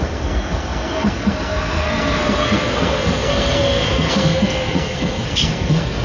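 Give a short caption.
Southeastern electric multiple-unit train running slowly past the platform: a steady rumble of wheels on the rails, with thin whining tones that fall in pitch as it slows.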